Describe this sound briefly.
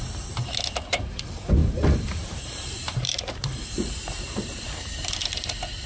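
Hand socket ratchet clicking in short, irregular bursts while a fastener on the gear in a Harley-Davidson Sportster's cam chest is turned.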